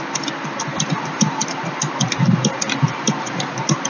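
Computer keyboard keys clicking in an uneven rhythm, several keystrokes a second, as single digits and the Enter key are typed in one after another.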